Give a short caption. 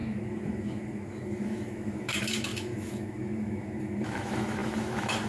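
Beef and bean stew simmering in a pan under a glass lid.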